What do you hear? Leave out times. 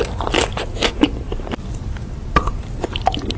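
Close-miked biting and chewing of chocolate-coated ice-cream treats: irregular crunches and crackles of the coating mixed with wet chewing mouth sounds.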